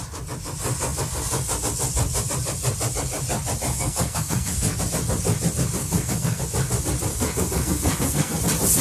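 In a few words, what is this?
locomotive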